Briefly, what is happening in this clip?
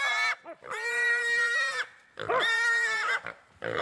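Hog squealing in distress while held by catch dogs and pinned down.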